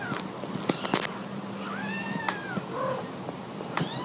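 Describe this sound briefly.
Young kittens mewing.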